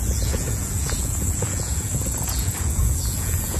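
Footsteps walking along a dirt and grass trail: soft, evenly paced steps.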